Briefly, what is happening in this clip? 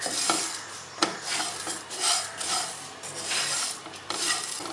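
Plastic spatula scraping and stirring whole coriander and cumin seeds around a nonstick frying pan as they dry-roast.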